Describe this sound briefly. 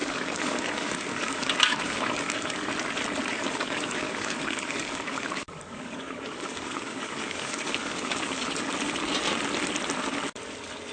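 A few light clicks of a spoon in a ceramic bowl.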